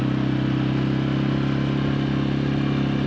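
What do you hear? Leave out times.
Quad bike engine running steadily as it is driven across a field, with the engine speed rising and falling a few times.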